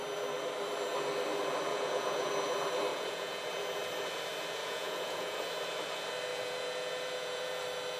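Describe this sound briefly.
Fanuc Alpha-T14iA Robodrill CNC drilling and tapping center running a program: a steady mechanical drone with several high, held whining tones.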